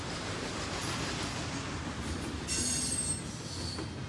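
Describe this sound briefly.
Train rolling past, its rail cars giving a steady rumble and clatter.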